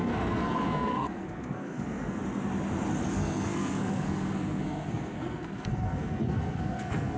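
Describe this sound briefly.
Train passing over a level crossing.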